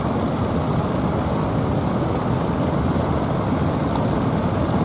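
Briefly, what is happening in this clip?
Steady drone of outrigger fishing boats' engines running out to sea, under a constant rush of wind and surf.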